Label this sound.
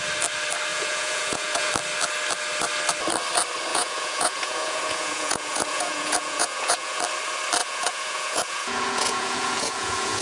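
welder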